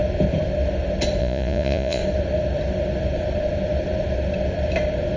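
Four light metallic clicks as a crescent wrench works the brass regulator nut tight onto an acetylene tank valve, over a steady background hum.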